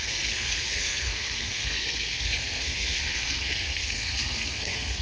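Steady outdoor background noise: an even hiss with a gusty low rumble of wind on the microphone.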